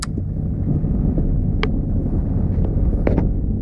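Black Hawk military helicopter flying over, its rotor and engine a low steady rumble heard through a closed office window. Three short sharp clicks stand out, about a quarter second in, near the middle, and near the end.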